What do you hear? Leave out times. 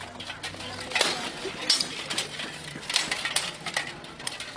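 Steel longswords clashing against each other and against full plate armour in a bout between two armoured fighters: a string of sharp, irregular metallic clangs and clinks, each with a short ring.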